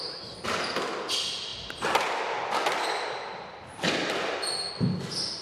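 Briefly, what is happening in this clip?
A squash rally: the ball cracks off rackets and walls again and again, each hit ringing on in the court, with short high squeaks of court shoes on the floor between the shots.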